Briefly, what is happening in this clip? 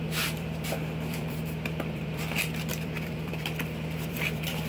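A small cardboard box being handled and opened: scattered scrapes, rustles and clicks of the flaps and cardboard insert, over a steady low hum.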